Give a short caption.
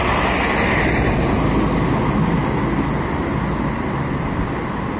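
Siemens Desiro class 642 diesel multiple unit pulling away from the platform and passing close by.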